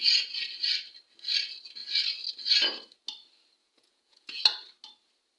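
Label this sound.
ladle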